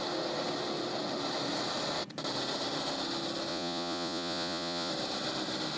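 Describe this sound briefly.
Motorboat engine running steadily under a constant hiss of wind and water, as heard from a moving coaching launch.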